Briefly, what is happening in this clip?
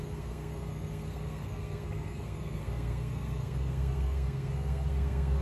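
Caterpillar excavator's diesel engine running while it demolishes a house.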